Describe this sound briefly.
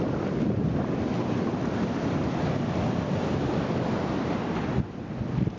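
Shallow surf washing and foaming in over the sand, with wind buffeting the microphone.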